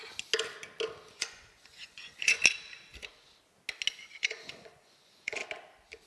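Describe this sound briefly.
Large adjustable wrench clinking and scraping on a stubborn nut inside a steam locomotive stoker engine's casting, reset again and again for short pulls of a fraction of a turn. Irregular sharp metal clicks and taps.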